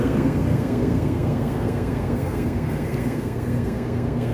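A steady low mechanical hum over a rumbling background noise, like a motor or engine running.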